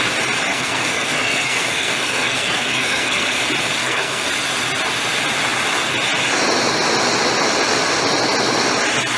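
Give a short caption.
Gas brazing torch flame hissing steadily as it heats a copper tubing coil.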